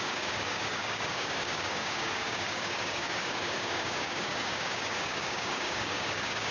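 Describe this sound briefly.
Steady rain, an even hiss with no single drops standing out.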